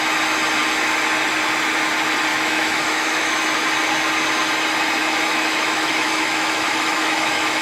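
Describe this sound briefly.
Electric heat gun running steadily, its fan blowing hot air onto a lead jig head to heat it for powder coating: an even rushing hiss with a steady hum underneath.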